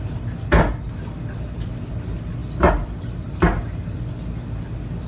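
A mixing utensil knocking against a bowl as cornbread batter is mixed: three sharp knocks, the first under half a second in, then two about two and a half and three and a half seconds in.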